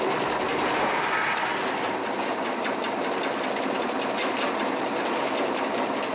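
Ice-crushing machine grinding block ice into crushed ice, a steady, dense, fast rattling clatter that fades out near the end.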